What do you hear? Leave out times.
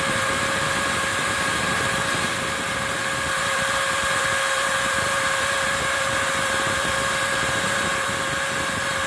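Router spindle of a home-built CNC machine running at speed, a steady whine over a rushing noise, as its bit cuts foam, with the dust-extraction vacuum drawing through its hose.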